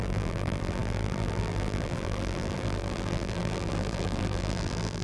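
Low steady rumble of a cargo ship's engine as the ship moves slowly out of a sea lock, with a faint steady hum in it. A single sharp click about half a second in.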